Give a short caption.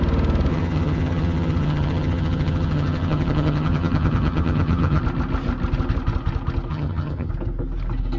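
Wood chipper's small gasoline engine running and slowing down.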